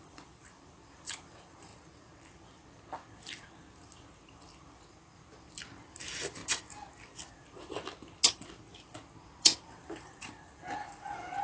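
A man chewing fried fish, faint at first, with scattered sharp clicks and smacks of the mouth that come more often in the second half.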